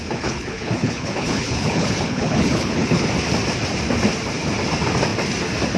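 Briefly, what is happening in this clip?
Passenger coach wheels running at speed over the track: a steady rumble and rattle with a clickety-clack over the rail joints.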